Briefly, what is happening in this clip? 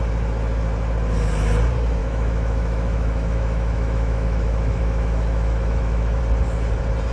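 XCMG XE60G mini excavator's diesel engine running steadily under load while the machine climbs onto a dump truck bed. Short bursts of hiss come through.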